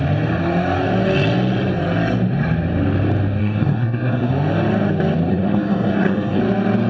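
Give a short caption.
Several front-wheel-drive stock car engines revving up and down, overlapping one another as the cars race and jostle around the track.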